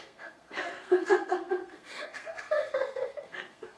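A girl laughing in excited surprise, close to tears: a sharp intake of breath at the start, then two runs of quick, rapid giggles.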